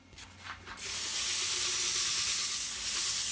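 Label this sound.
wood lathe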